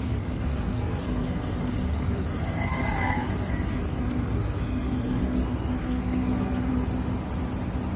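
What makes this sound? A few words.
insect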